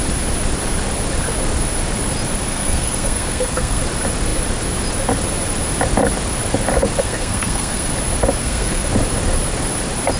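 Muffled underwater ambience picked up by a submerged camera: a steady low water rumble under a faint high whine, with a few soft, scattered clicks and knocks in the second half.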